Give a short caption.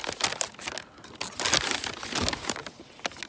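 Irregular rustling and crackling handling noise from a phone being carried and moved about.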